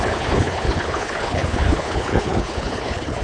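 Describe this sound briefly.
Muddy storm runoff rushing down a rocky channel, a steady noise of flowing water, with wind gusting on the microphone.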